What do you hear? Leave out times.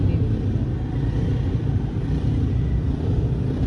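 Street traffic: motor vehicle engines running and passing by.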